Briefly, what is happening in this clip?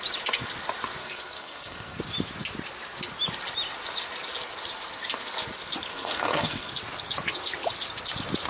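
Gasoline pouring from a plastic jerry can through a flexible spout into a machine's fuel tank: a steady trickling pour with scattered small clicks.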